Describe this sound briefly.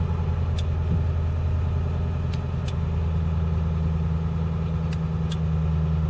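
School bus diesel engine held at a fast idle of about 1,000 rpm, running steadily.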